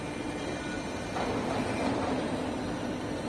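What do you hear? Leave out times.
Detsch W28K-89 pipe bending machine running through a bend: a steady mechanical hum.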